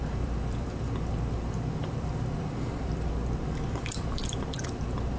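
Wet mouth sounds of someone tasting soda after a sip: lip smacks and tongue clicks, bunched together about three and a half seconds in, over a steady low hum.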